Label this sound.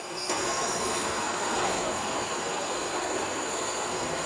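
furnace burner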